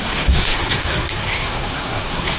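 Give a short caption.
Hermès leather lipstick case being handled, its flaps folded open and pushed shut, with light rubbing and scattered small clicks.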